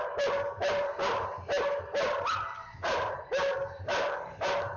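A small terrier-type dog and a large black dog barking at each other face to face in a play fight: short, sharp barks in quick succession, about two a second.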